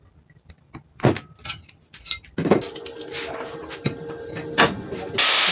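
Sharp metal knocks and clatter as steel pieces are handled and clamped on a workbench. About two seconds in, an angle grinder starts and runs with a steady hum. Near the end its disc bites into a clamped square steel tube with a loud, even grinding hiss.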